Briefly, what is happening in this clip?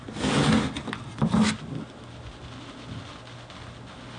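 Craft knife blade cutting through thin vegetable-tanned leather.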